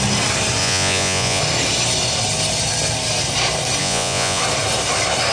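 Oxy-fuel gas welding torch burning with a steady hiss during gas welding of steel, over a low steady hum.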